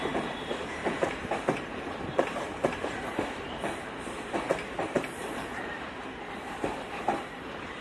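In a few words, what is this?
train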